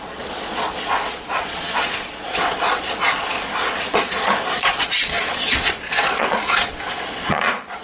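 A fillet knife scraping and slicing between skin and meat as catfish skin is pulled off a fillet with skinning pliers on a plastic cutting board: irregular short scrapes and ticks, with one louder knock near the end.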